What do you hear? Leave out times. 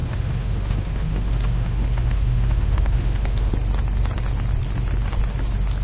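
Steady rain falling on wet pavement and standing water, with many small drop ticks over a steady low rumble.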